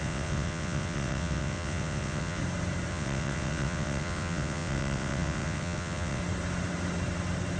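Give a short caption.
Steady drone of a light single-engine airplane's piston engine and propeller, heard from inside the cabin in cruise flight.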